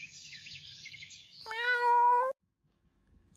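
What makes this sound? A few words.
cat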